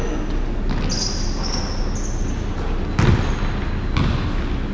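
Basketball dribbled on a hardwood gym floor, a few separate bounces, with short high-pitched sneaker squeaks about a second in.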